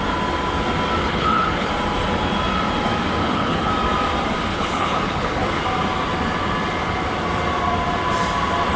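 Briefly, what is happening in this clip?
A red DB Regio electric multiple unit passing on the tracks.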